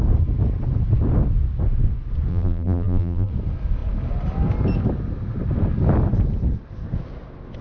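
Wind buffeting the microphone of a camera carried on a moving electric unicycle, a rough steady low rumble. It drops off markedly about six and a half seconds in.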